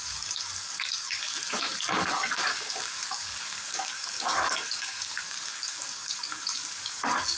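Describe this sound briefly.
Sliced onions, garlic, dried red chillies and curry leaves sautéing in hot sesame oil in a kadai: a steady sizzle broken by irregular pops and crackles of spattering oil.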